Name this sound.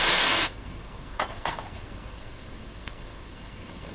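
spray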